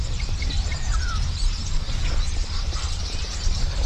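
Birds chirping here and there over a steady low rumble.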